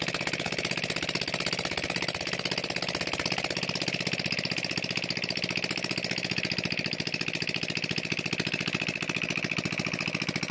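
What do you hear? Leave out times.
Worn-out Kubota single-cylinder diesel engine running steadily with no muffler, its open exhaust giving a fast, even knocking pulse of firing strokes.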